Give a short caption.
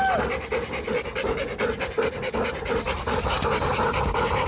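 German shepherd–Labrador cross dogs panting rapidly close up.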